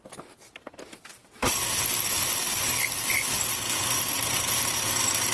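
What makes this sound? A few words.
lathe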